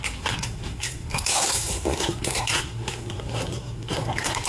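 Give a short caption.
Crisp, hollow pani puri shells being bitten and chewed with a constant run of crunching.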